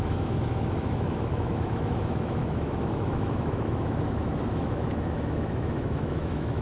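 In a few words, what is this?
engine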